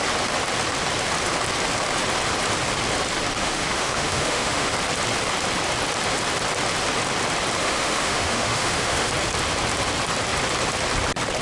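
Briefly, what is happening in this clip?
Steady rain falling, an even hiss of rain on a surface.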